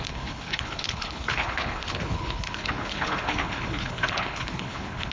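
Boat fire burning, crackling and popping in irregular sharp snaps over a low steady rumble.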